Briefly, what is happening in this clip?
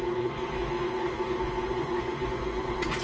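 KitchenAid Classic stand mixer running steadily, its motor humming as the flat beater turns through thick batter.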